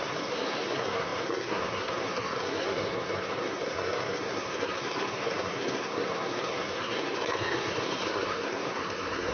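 Electric stand mixer running steadily, whipping cream. A single sharp tap sounds about three-quarters of the way through.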